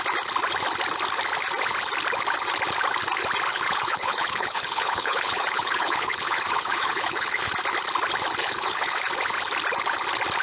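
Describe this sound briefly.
Aquarium water bubbling and trickling steadily, a dense unchanging wash with fine crackling of bubbles.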